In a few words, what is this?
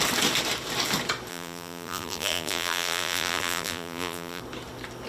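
snack bag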